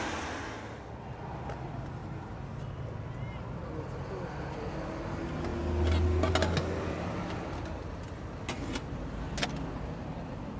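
Street ambience with road traffic: a steady background rumble, with a vehicle passing close about five to six seconds in, the loudest moment. A few sharp clicks or clinks follow about eight to nine seconds in.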